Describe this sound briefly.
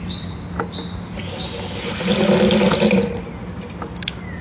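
Birds chirping again and again over a steady low hum.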